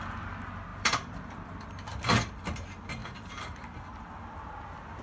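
A few sharp clicks and knocks, the loudest about two seconds in, from a reciprocating saw's blade and shoe being set against a window frame and nail fin before the cut, over a low steady hum.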